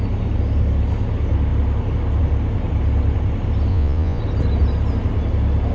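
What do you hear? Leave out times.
Steady low rumble of an Airbus A380's jet engines passing overhead.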